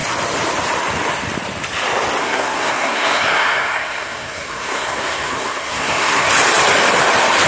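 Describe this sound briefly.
Ocean surf.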